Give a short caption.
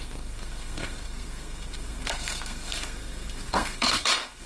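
Thin paper instruction leaflet from a Kinder Surprise egg crinkling and rustling as hands handle and unfold it, in scattered short bursts.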